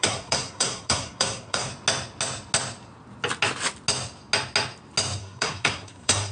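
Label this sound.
hammer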